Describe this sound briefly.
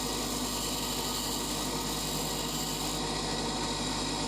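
Bench grinder running with a steady electric hum while a twist drill bit is sharpened on its wheel.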